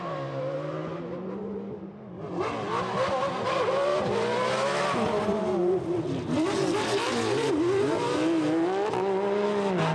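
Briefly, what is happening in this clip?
A Pro 4 short course truck and a Can-Am Maverick R side-by-side racing flat out on dirt. Their engines run at high revs, and the pitch climbs and drops again and again as they shift gears.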